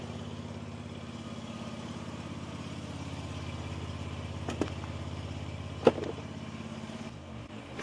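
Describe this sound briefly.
EZ Boardwalk 40 portable bandsaw mill cutting through a log: the engine runs steadily under load beneath the loud hiss of the band blade in the wood.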